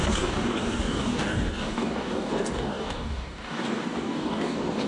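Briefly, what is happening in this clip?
Mountain bike running down a dirt trail: knobby tyres rolling on packed earth and the bike rattling and knocking over bumps, under steady wind buffeting the microphone.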